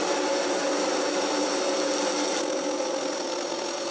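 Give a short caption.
TIG welding arc burning on rusty, mill-scaled steel that has not been cleaned.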